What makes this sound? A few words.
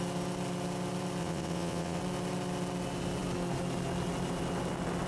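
drone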